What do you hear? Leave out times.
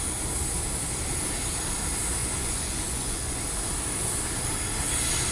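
Steady noise from parked jet aircraft on an airport apron: a constant high whine over a low rumble, with no change in pitch.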